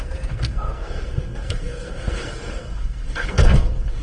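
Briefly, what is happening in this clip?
Interior of a JR East double-deck Green Car.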